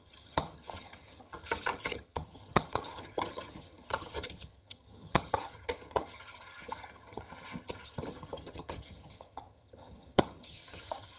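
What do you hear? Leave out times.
Bone folder rubbing along the score lines of cardstock as it is creased and folded, with paper rustling and irregular light clicks and taps of card and tool against a cutting mat.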